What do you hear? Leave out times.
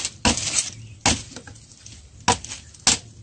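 Sugarcane being cut and stripped by hand: irregular sharp cracks and knocks.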